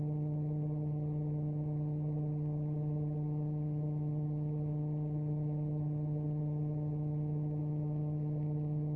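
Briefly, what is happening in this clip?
A steady low hum with a stack of overtones, holding at one pitch and level throughout.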